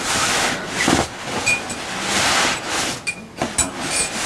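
Nylon sleeping bag rustling in repeated surges as it is pushed by hand into its tight stuff sack.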